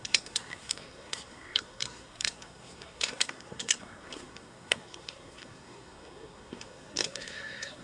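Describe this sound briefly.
Clicks and light metallic rattling from the aluminium pole frame of a compact folding camp chair as it is taken apart and folded.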